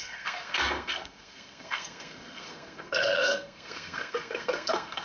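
A person belching loudly once, about three seconds in, for about half a second. A sharp knock comes a little before a second in.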